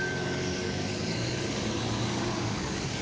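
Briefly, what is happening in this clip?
A motor scooter and an ambulance van drive past, their engines running, with steady traffic noise.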